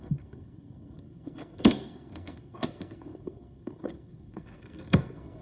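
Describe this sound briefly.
Cardboard box being handled and opened by hand: scattered taps, knocks and scrapes as it is turned over and its lid lifted, with a few sharper knocks spread through.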